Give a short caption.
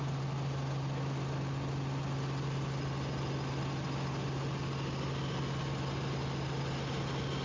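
Robinson R44 helicopter cabin noise in flight: the piston engine and rotors drone steadily.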